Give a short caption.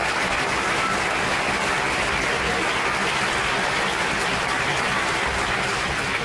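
Concert audience applauding steadily.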